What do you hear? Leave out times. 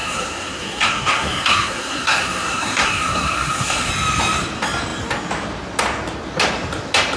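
A freight train rolling slowly past, with a low rumble and its wheels squealing in several high, slowly sagging tones.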